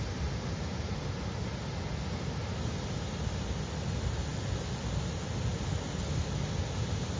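Flash-flood torrent rushing and churning past, a steady, loud, unbroken noise of fast muddy water.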